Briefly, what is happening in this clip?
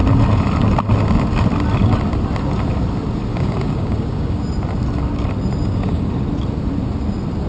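Bicycle riding through city traffic, heard from a handlebar-mounted GoPro: a steady rumble of tyres and wind on the camera.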